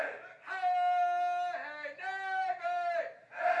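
Marine recruits shouting in unison. About a second in, a single voice breaks in with a long, drawn-out call in three held notes, and the massed shouting returns near the end.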